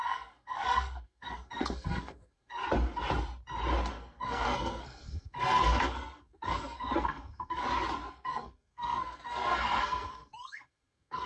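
Combat robot's electric drive motors, run by a dual-motor ESC, starting and stopping in short bursts as the robot drives on carpet, with a steady high whine in every burst. Near the end there is a short rising whine.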